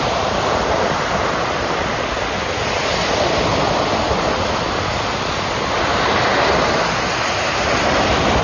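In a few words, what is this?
ocean waves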